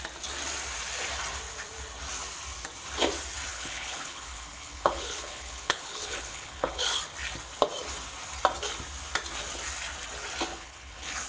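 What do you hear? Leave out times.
Ground spice paste with leaves frying in oil in a wok, sizzling steadily while a spatula stirs it, with irregular clicks and scrapes of the spatula against the wok. The paste is being sautéed until fragrant.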